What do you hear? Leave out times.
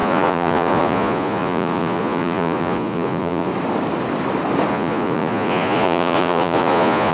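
Ocean surf.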